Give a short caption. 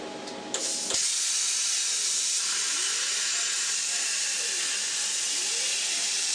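CNC plasma cutter torch on an R-Tech table.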